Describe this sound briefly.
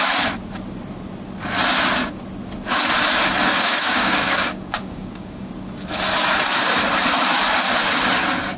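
Coins being slid around on the metal lid of a tin coin bank.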